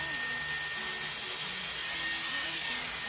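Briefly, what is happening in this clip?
Dyson hair dryer switched on and running steadily while styling hair: a loud, even rush of air with a thin high whine.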